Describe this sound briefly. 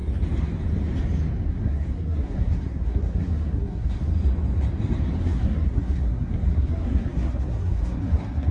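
Union Pacific diesel freight locomotive's multi-note air horn sounding at a road crossing.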